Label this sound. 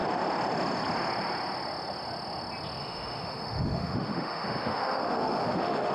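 jet engine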